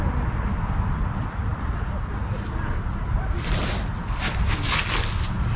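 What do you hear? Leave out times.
Wind rumbling steadily on the microphone.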